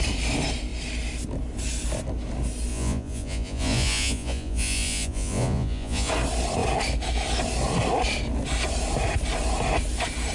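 Car wash vacuum sucking air through its hose as the nozzle is worked over a car's center console and around the gear shifter. The steady hiss drops out briefly several times over a low hum.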